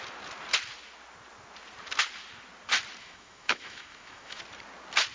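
Sharp slaps and cracks of a drill platoon's rifle manual: white-gloved hands slapping the rifles as they are snapped from position to position, sometimes in quick pairs, about one crack a second at uneven spacing.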